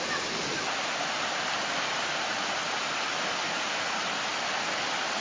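Mountain stream rushing over rocks, a steady wash of water noise.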